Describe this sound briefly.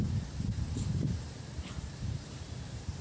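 Wind buffeting the phone's microphone outdoors.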